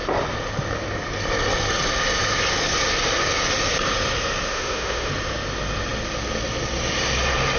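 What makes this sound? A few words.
frying food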